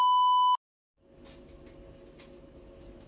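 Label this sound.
test tone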